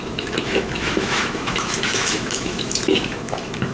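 Close-up mouth sounds of a person chewing food with lips closed: faint wet smacks and small clicks, one a little louder about three seconds in.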